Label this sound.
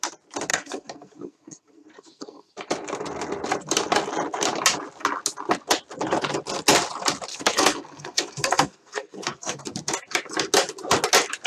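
plastic packaging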